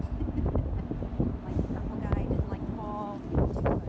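Wind rumbling on the microphone, with scattered brief knocks and a few short pitched sounds, two of them in the second half.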